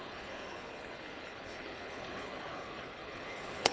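Steady murmur of a ballpark crowd, then near the end one sharp pop of a fastball caught in the catcher's mitt for a called strike three.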